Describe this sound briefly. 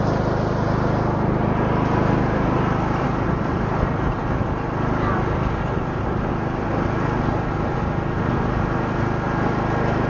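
Riding lawn mower's engine running steadily at an even speed while driving, heard up close from the seat.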